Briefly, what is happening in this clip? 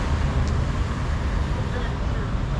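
Street traffic: cars passing along a busy road.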